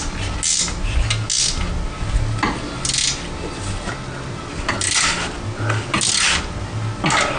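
Hand tools clinking and clanking on the steel of a Toyota 4Runner's rear axle housing while the axle's retaining bolts are being worked on: about eight separate sharp metallic clicks and short rasps, spread out, over a faint low hum.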